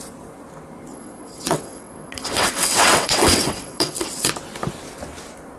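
A felt-tip marker scratching on paper for about a second and a half, then several sharp clicks and taps as the pen is capped and set down on the table.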